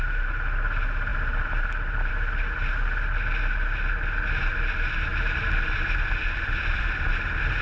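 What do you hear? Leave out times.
Motorcycle engine running steadily at cruising speed with wind noise on the microphone.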